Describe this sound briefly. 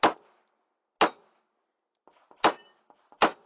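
Shot timer's start beep.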